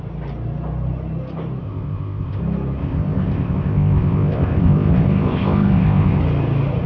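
Low engine rumble of a passing vehicle, growing louder to about five and a half seconds in and then easing off.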